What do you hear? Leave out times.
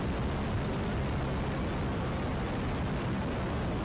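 Great Lakes biplane's piston engine and propeller running steadily in flight. Heavy wind rush on the wing-mounted microphone makes it loud and constant.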